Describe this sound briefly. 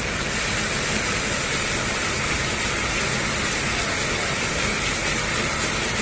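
Small vertical water jets of a pool fountain splashing down onto the water, a steady rushing splash.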